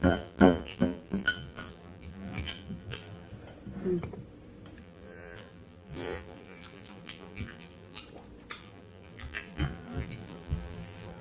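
Metal fork clicking and scraping against a ceramic bowl, with close-up chewing of cooked broccoli and carrots. The clicks are soft and irregular.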